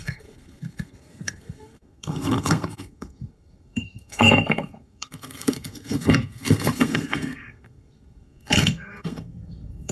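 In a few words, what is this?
ice cubes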